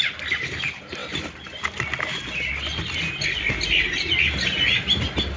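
Small birds chirping repeatedly in the background, with light rustling and a few sharp crinkles as hands dig through chopped maize silage in a plastic-wrapped bale.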